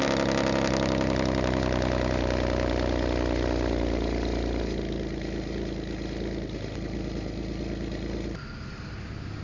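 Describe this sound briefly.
Chevrolet Camaro engine running.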